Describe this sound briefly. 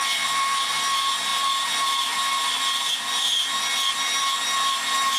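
Milwaukee HD18 BS 18-volt cordless portable bandsaw running under load as its blade cuts through a metal tube.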